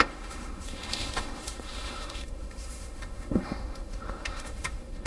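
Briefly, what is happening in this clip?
A breaker bar levering the serpentine belt tensioner on a 3.6 Pentastar V6 as the new belt is worked onto the pulleys: a few scattered metallic clicks and knocks over a faint steady hum.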